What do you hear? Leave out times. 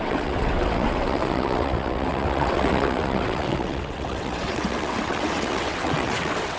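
Fast river water rushing and splashing over rocks in a riffle, heard close at hand as a steady rush.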